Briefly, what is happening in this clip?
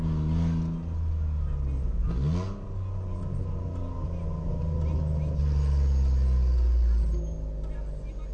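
Hyundai HB20's 1.0 three-cylinder engine, heard from inside the cabin through an opened exhaust cutout, accelerating through the gears. The note climbs and drops back at each shift, several times over, and ends in a deep, loud, steady drone.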